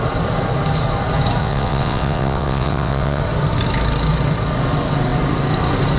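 Steady low rumble of a busy street tea stall, with a faint high whine running through it and short light clicks about a half and three and a half seconds in.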